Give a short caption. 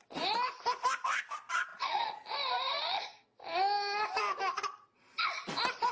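A baby laughing hard in repeated bouts of high, bubbly peals, with brief pauses for breath between bouts.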